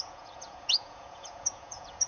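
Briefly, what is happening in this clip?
Saffron finch singing.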